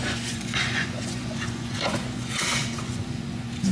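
Clicks and scrapes of an AN hose-end fitting being tightened down onto braided hose in aluminium AN vise jaws and then handled, with the sharpest click about two and a half seconds in. A steady low hum runs underneath and gets louder near the end.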